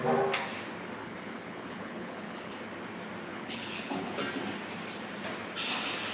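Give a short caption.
A few short scrapes and knocks of a knife and a stainless steel bowl being handled, over a steady background hum.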